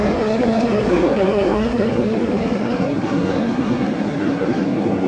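Modified sprint car engines running at racing speed on a speedway, a steady drone of several cars together with a slight rise and fall in pitch.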